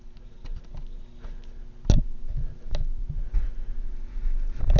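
Handling noise: low rumbling knocks with two sharp clicks, about two and three seconds in, over a faint steady hum, growing louder near the end.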